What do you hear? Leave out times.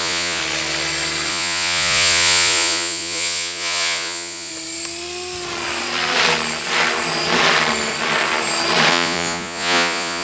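Gaui Hurricane 550 electric RC helicopter with a Scorpion 4020-910Kv brushless motor.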